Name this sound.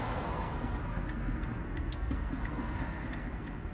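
van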